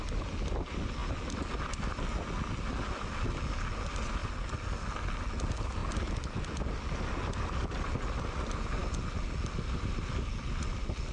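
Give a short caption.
Wind buffeting the microphone of a mountain bike's handlebar camera as the bike rolls down a dirt trail, over a steady rumble and a continual clatter of small knocks and rattles from the tyres and bike on the rough ground.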